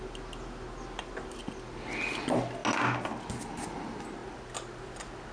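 Light clicks and taps from a soldering iron and a small circuit board being handled on a work surface, with two sharper knocks about two and a half and three seconds in.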